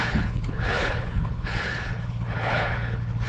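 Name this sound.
breathing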